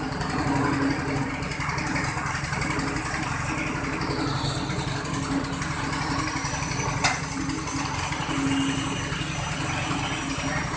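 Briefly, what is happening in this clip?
Coconut husk peeling machine running steadily while a coconut is pressed down by a hand lever onto its spiked rollers to strip the husk.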